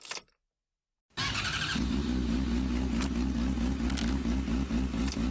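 Motorcycle ignition key turned with a short rattle. About a second later the engine comes in, running with its revs wavering up and down. It cuts off suddenly near the end, replaced by an engine accelerating with steadily rising pitch.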